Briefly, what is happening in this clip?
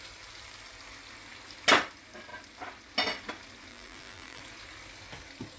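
Sliced red onions sizzling as they fry in hot red palm oil, with stirring.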